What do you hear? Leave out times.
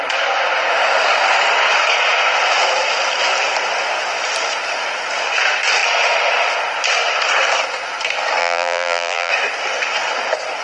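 Skateboard wheels rolling on concrete, with scattered sharp clicks and knocks of the board, heard thin and without bass through a camcorder's small playback speaker.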